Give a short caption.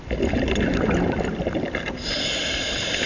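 Scuba diver breathing through a regulator: a hissing inhale.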